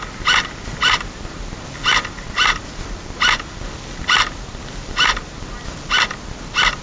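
Airsoft rifle fired in single shots, about eleven short sharp cracks at an uneven pace of roughly one or two a second, with two brief pauses.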